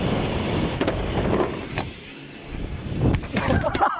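BMX bike rolling fast on concrete, heard from a rider-mounted camera: a rumble of tyre noise and wind on the mic, with a few sharp knocks from the bike. Shouting breaks in near the end.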